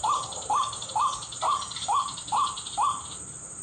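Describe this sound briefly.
White-breasted waterhen calls.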